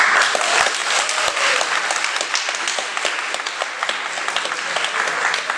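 A small audience applauding, separate claps distinct, starting suddenly and easing off slightly towards the end.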